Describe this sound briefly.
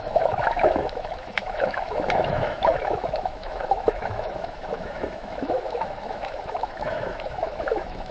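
Muffled watery rushing and gurgling picked up by a camera held underwater while snorkelling, with scattered small clicks and crackles throughout.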